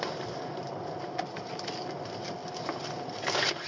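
Spider crabs being handled out of a lobster pot: scattered clicks and knocks of shell and pot, with a louder scrape about three and a half seconds in, over a steady low hum.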